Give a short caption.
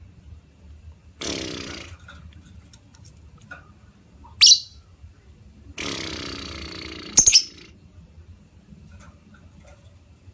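Female lovebird calling.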